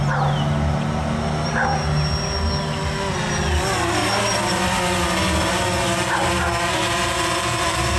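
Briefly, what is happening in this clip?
DJI Phantom 3 Standard quadcopter's propellers buzzing with a steady whine of several tones.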